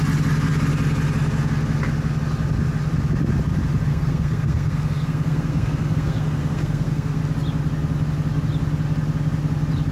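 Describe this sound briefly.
Supercharged 5.4-litre V8 of a 2007 Roush Stage 2 Ford F-150 idling steadily.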